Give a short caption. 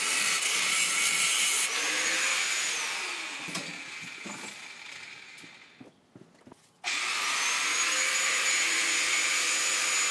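Handheld power tool cutting through a freezer's refrigerant lines.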